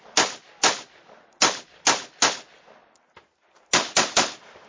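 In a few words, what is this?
rifle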